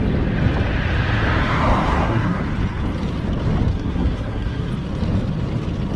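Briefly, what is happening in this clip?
Steady low rumble of wind buffeting the microphone, with road noise, from a camera on a moving bicycle.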